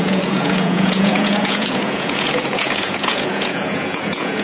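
Foil spice packet crinkling and a steel spoon scraping and clicking against a stainless steel mixer jar as red chilli powder is spooned in over garlic cloves, with several sharp clicks scattered through.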